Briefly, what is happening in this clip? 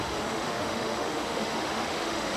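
An MTR M-Train running through an underground station behind platform screen doors without stopping: a steady, loud rush and rumble of the passing train.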